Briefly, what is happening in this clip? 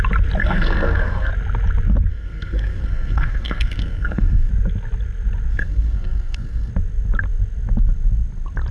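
Muffled sloshing and gurgling of seawater around a camera held just under the surface, with scattered irregular clicks and knocks.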